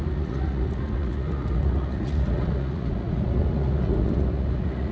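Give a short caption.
Steady jet-engine and airflow noise inside an airliner cabin in flight, heard at a window seat beside the engine.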